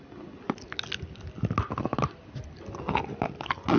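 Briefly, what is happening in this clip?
Natural chalk being bitten and chewed.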